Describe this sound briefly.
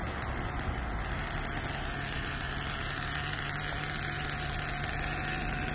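LRP ZR.30 two-stroke nitro engine in an HPI Savage 4.6 RC monster truck, running as the truck drives, its pitch drifting up and down with the throttle.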